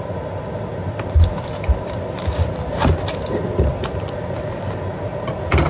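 Knife cutting a red onion and knocking on a thick wooden cutting board: a handful of sharp, irregular knocks spread a second or so apart.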